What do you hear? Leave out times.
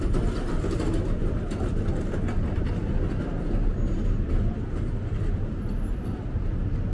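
Busy street ambience: a steady low traffic rumble under indistinct chatter of passers-by.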